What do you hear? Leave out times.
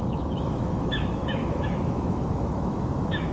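Red-bellied woodpecker calling over and over.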